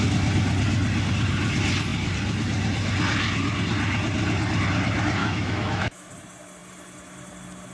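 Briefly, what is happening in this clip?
Diesel freight locomotives running with a loud, steady engine drone.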